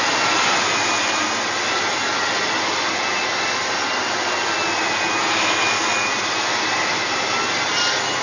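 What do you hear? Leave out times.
Miele S8330 cylinder vacuum cleaner with a 2200 W motor running steadily while vacuuming carpet. Its high motor whine rises and falls slightly in pitch as the floor head is pushed back and forth.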